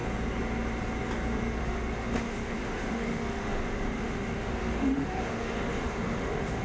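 Inside a Taiwan Railway EMU400 electric multiple unit standing still: a steady low rumble with a held electrical hum in two tones.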